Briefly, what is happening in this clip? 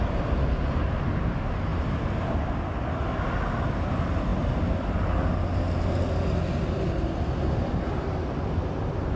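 Delta Airbus A330-200's twin jet engines at take-off thrust, a loud steady roar as the airliner lifts off and climbs away.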